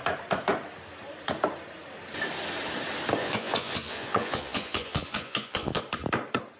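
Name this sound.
mallet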